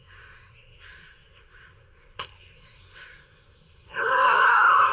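A man's long, loud groan of dismay over a missed putt near the end, after a single sharp click about two and a half seconds in, with faint bird chirps in the background.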